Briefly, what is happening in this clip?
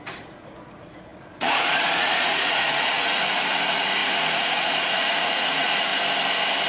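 A few light knocks.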